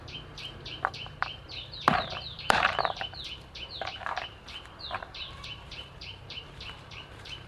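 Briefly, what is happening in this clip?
A cleaver chopping on a wooden board in irregular sharp knocks.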